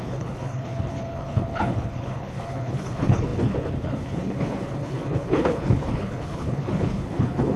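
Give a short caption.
JR West 227-series electric multiple unit accelerating, heard inside its motor car.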